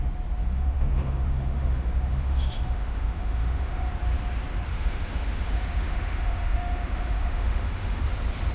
container terminal, Ljubljana - loading, vehicle at work
a specialized vehicle is moving containers from a train to a vans
(Sony PCM D50, DPA4060)